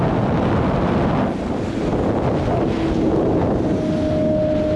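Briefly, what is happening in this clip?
Wind rushing over the microphone at speed, with the BMW S1000RR's inline-four engine running underneath at a steady cruise.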